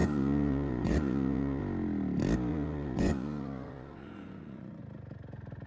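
Yamaha RX135 two-stroke single-cylinder engine blipped on the throttle several times, the revs sliding down after each blip, with four sharp pops among the blips. About three and a half seconds in it drops back to a steady idle.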